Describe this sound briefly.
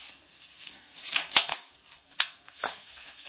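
Plastic bags and bubble wrap crinkling as they are handled, with sharp clicks and clinks of small metal parts.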